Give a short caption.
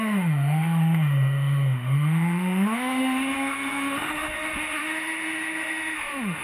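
RC jet boat's motor running hard with a steady whine, its pitch dipping sharply and climbing back as the throttle is eased and reopened.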